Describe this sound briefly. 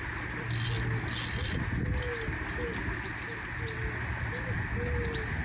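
Fishing reel being wound in while the bent rod plays a hooked fish.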